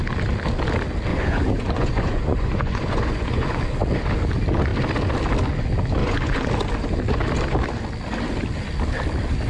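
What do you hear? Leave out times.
Wind rushing over the camera microphone and the mountain bike's knobby tyres rolling fast over a dirt trail, with frequent small clicks and rattles from the bike.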